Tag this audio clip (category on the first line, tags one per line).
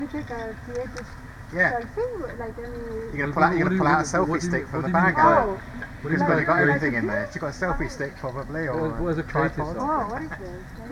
Soundscapes > Nature
data-to-sound
natural-soundscape
phenological-recording